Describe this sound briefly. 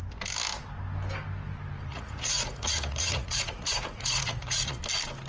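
Socket ratchet wrench clicking as it backs out an engine-mount bolt.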